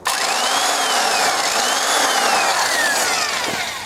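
Hitachi SB8T 3x24-inch belt sander's electric motor switched on with no belt fitted, running with a whir and a whine that rises and falls in pitch. It fades and cuts off near the end. The motor runs normally.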